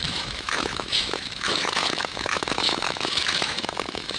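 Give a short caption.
Ice skate blades scraping and gliding over clear lake ice.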